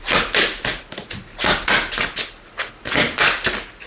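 A small deck of tarot cards being shuffled by hand, with six sharp card swishes in three pairs.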